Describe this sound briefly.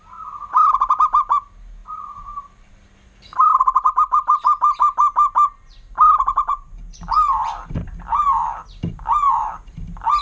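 Zebra dove (perkutut) singing.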